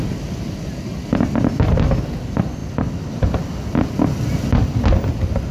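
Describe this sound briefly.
Fireworks display: aerial shells bursting in an irregular run of sharp bangs, some coming in quick clusters.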